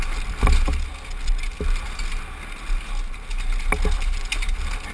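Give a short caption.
Downhill mountain bike ridden fast over a rocky trail: a steady wind rumble on the helmet-mounted camera's microphone, with frequent irregular clatters and knocks as the bike hits rocks and bumps.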